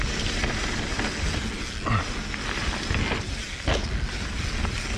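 Mountain bike riding fast down a gravel-and-dirt trail, heard from a chest-mounted camera: wind rumbling on the microphone over tyre noise and rattling from the bike, with a sharp knock about four seconds in.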